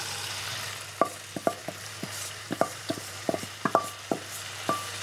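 Wooden spatula knocking and scraping against a stainless steel bowl as pickled bamboo shoots are scraped out into a wok: about a dozen sharp taps, several leaving a short metallic ring. Under them the curry in the wok sizzles steadily.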